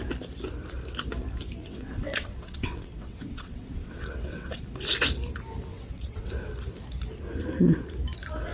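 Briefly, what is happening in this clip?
Close-miked biting and chewing of fried shrimp breaded in crushed Cheetos: sharp crunches scattered all through.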